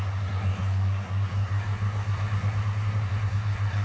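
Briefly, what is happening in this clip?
Heavy diesel engine of earthmoving equipment running with a deep, steady throb.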